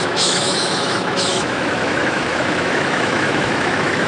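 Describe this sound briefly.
A steady engine drone like an idling vehicle.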